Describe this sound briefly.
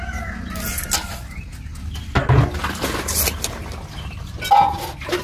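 Chickens clucking intermittently, with scattered clinks and knocks of steel tubing and small metal parts being handled.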